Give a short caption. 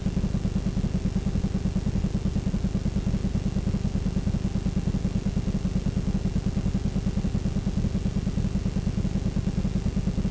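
Steady low buzz and hiss from a blank stretch of videotape playing back, with a thin high whine above it.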